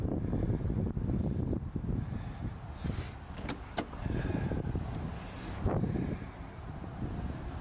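Wind and handling rumble on the microphone while walking up to a 1990 Mercedes-Benz 190E Evo II, then a few sharp clicks and the driver's door being unlatched and pulled open.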